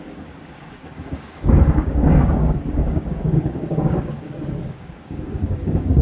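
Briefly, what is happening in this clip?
Thunder from a lightning strike very close by.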